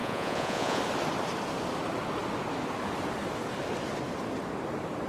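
Ocean surf breaking and washing in over shallow sand: a steady rushing wash that swells slightly about half a second in.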